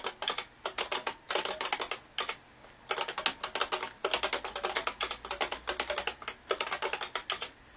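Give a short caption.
Typing on an IBM 5251 beam spring keyboard.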